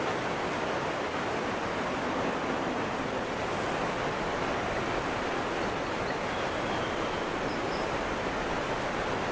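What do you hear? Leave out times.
Waterfall pouring: a steady, even rush of falling water with no change in level.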